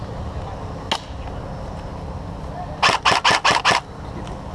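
Airsoft M4-style rifle firing: a single shot about a second in, then five quick shots in about one second near the end.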